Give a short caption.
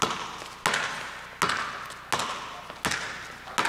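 A basketball bouncing on a hardwood gym floor, echoing in the hall.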